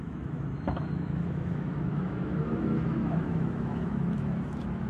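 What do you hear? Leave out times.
Street background noise: steady road traffic with indistinct voices.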